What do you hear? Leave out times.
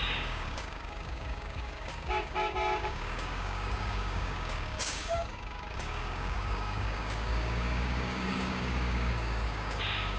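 Heavy diesel truck sounds: a steady low engine rumble.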